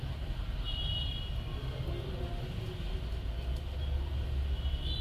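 Hot air rework station blowing steadily, a low rumble of airflow, heating an SMD coil to desolder it from a phone board. Faint brief high whistles come about a second in and again near the end.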